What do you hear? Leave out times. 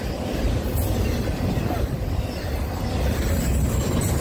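Double-stack container freight train rolling past close by: a loud, steady rumble and rattle of the well cars on the rails.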